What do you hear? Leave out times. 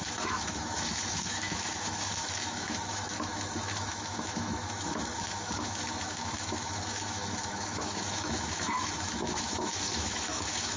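Onion chunks sizzling in hot oil in a nonstick wok, stirred with a wooden spatula that knocks and scrapes against the pan.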